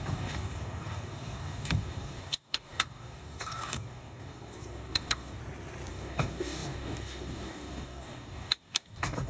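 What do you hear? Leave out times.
Steel bricklaying trowel scraping mortar and clinking against bricks and the mortar pan, giving sharp clicks and short scrapes, over a steady low hum.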